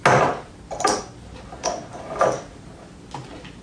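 Mike and Ike candies dropped one at a time into a small glass jar: about six sharp clinks at uneven intervals, the first the loudest.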